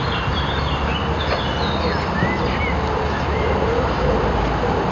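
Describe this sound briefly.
Small birds chirping.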